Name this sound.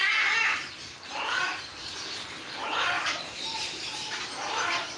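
parrot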